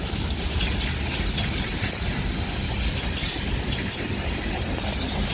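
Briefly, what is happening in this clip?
Kansas City Southern mixed freight train's cars rolling past at steady speed: a continuous rumble of steel wheels on the rails.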